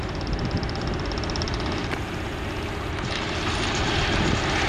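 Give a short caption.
PKP Cargo SM42 diesel shunting locomotive hauling a heavy multi-axle special wagon slowly past, its engine hum and rumble growing louder as it approaches.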